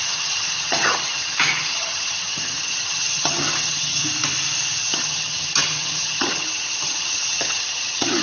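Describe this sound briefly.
Pork and green chillies sizzling in hot oil in a frying pan.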